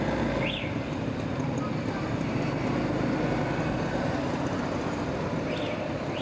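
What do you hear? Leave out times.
Motorcycle ride through town traffic: a steady mix of engine and wind noise.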